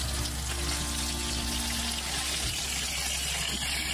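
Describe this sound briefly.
Pastry rolls (briouat) frying in shallow hot oil in a frying pan: a steady, dense sizzle with crackling.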